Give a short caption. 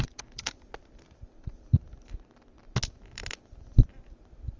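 Furry fursuit handpaw bumping and rubbing against the camera, heard as irregular clicks, scratches and knocks.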